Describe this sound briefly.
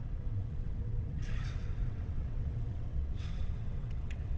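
Low, steady rumbling drone of a horror-film soundtrack, with three short airy rushes spread through it.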